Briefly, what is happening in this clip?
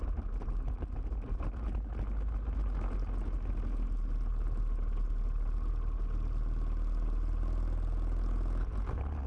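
Racing kart engine running, heard from on board the kart as it drives.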